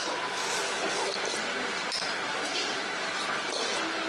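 A few light, sharp clinks of china bowls and tableware, over a steady background hum.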